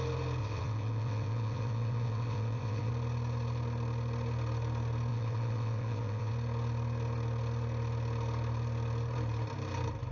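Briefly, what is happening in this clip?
Massey Ferguson 1523 compact tractor's small diesel engine running steadily at working speed while slurry is scraped.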